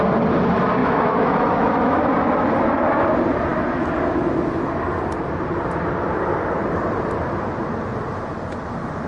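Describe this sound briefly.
Aircraft flying over.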